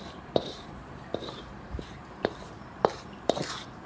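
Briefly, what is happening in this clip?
Metal spatula knocking and scraping against a metal pan as oily stir-fried vegetables are pushed off onto a plate, with wet squishing of the food.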